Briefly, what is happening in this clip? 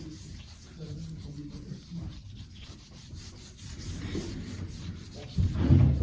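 Gloved hands wiping and rubbing exfoliating scrub off bare feet with cotton pads, a soft continuous scratchy rubbing.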